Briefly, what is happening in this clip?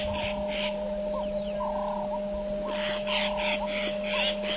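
Wild animal calls.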